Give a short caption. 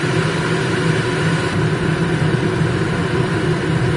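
Stainless-steel electric kettle boiling hard: a steady bubbling noise.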